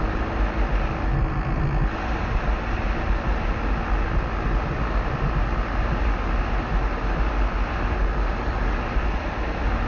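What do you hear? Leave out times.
2001 KTM 520 EXC's single-cylinder four-stroke engine running hard at speed, heard from on the bike, mixed with heavy wind rush over the microphone. The sound is loud and steady.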